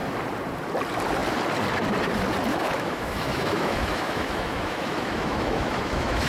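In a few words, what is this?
ocean waves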